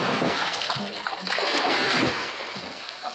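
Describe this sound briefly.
Water splashing and running in a bath during a struggle.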